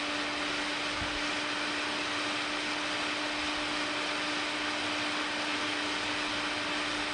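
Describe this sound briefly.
Small electric motor, powered from a bench supply, spinning at a steady speed. It gives a constant-pitch hum over an even airy whir.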